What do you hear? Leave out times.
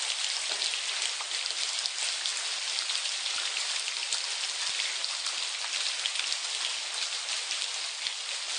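Heavy rain pouring steadily, a dense, even hiss of drops on leaves and the flooded pavement.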